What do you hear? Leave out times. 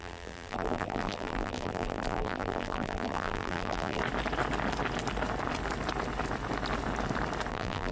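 Thick red tteokbokki sauce with rice cakes, fish cakes and oysters simmering in a pot, bubbling and popping in a dense, continuous crackle.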